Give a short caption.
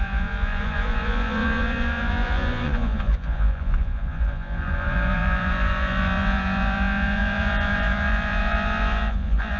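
Toyota AE86's four-cylinder engine heard from inside the cabin, pulling hard with its pitch climbing in three long runs through the revs. Each run breaks off with a sudden drop at a gear change or lift.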